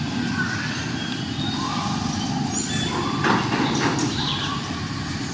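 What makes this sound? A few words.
animal calls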